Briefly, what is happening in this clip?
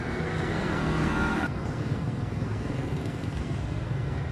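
Street traffic.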